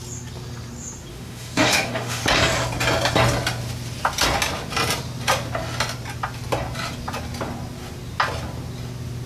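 A small engine is set down on a steel engine plate and shifted into place: irregular metal clanks, knocks and scrapes start about one and a half seconds in, are heaviest over the next couple of seconds, then thin out, with a last sharp knock near the end.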